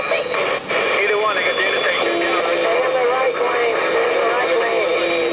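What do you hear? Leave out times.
CB radio chatter in a truck cab: distorted voices that cannot be made out, with steady whistling tones and a slowly wavering high whine bleeding through, over the truck running down the road.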